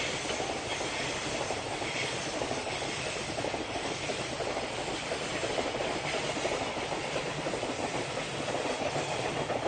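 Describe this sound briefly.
Container freight train hauled by an EF210 electric locomotive passing close by, the wagons' wheels clattering over the rail joints.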